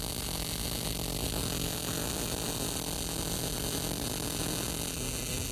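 High-frequency, high-voltage electrical discharge arcing through the glass of a light bulb and making the gas inside glow, giving a steady hiss and buzz over a low mains hum.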